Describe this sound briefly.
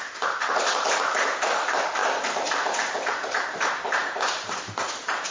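A brief silence.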